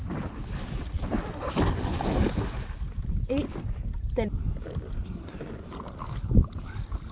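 A cast net thrown from a boat lands on the river with a hissing splash about one to two seconds in, over a low rumble of wind on the microphone. A couple of short exclamations follow, and a single knock sounds on the boat near the end.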